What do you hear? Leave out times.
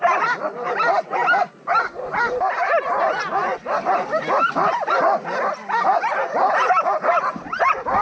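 A team of harnessed sled dogs barking and yipping all together, a dense unbroken chorus of excited, overlapping calls.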